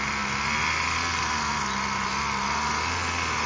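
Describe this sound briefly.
Honeybees buzzing around an opened hive as its frames are lifted out: a steady hum whose pitch wavers slightly.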